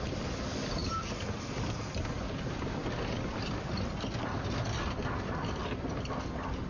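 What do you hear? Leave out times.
Caterpillar 335 excavator working rock: engine and hydraulics running under load, with continuous clattering and scraping of stone.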